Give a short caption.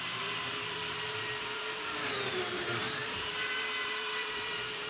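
Lamello Zeta P2 slot cutter's motor running at speed.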